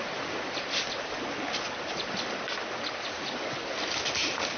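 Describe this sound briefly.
Steady rushing of running water, with scattered short clicks and knocks.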